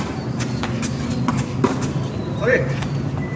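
Tennis ball struck by rackets and bouncing on a hard court during a rally: a few sharp pops about two seconds apart, the loudest about two seconds in, with faint distant voices.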